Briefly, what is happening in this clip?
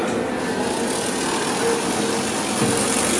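Steady machinery hum with a continuous hiss.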